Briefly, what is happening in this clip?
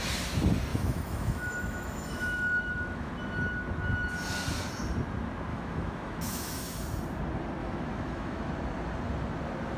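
NJ Transit commuter train moving through the station.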